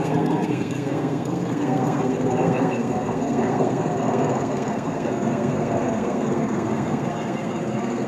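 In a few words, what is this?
horse hooves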